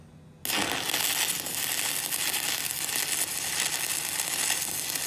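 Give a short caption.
Stick (SMAW) welding arc on a 6010 electrode at 95 amps: two short bursts as the arc is struck.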